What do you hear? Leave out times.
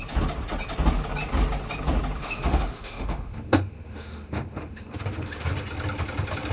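Vintage Singer sewing machine stitching through cotton fabric, the needle mechanism clicking in a rhythm.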